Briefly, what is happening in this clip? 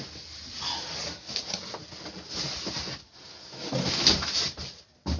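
Large cardboard shipping box being handled and pulled open.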